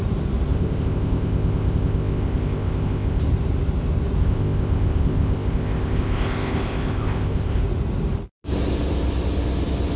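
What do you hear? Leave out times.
City bus in motion, heard from inside the cabin: a steady rumble of engine and road noise.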